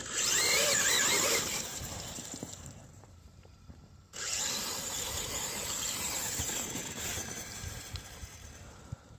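Axial Deadbolt RC truck's electric motor and drivetrain whining under throttle as its wheels spin through mud, the pitch wavering up and down. Two bursts: a loud one starting just after the beginning, and another starting about halfway that fades toward the end.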